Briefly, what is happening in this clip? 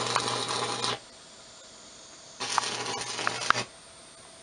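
Electric arc welding on steel rebar.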